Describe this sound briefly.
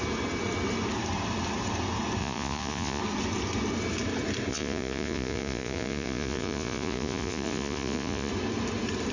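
A pot of pasta boiling on a stovetop with a steady low noise.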